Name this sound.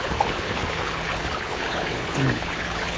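stream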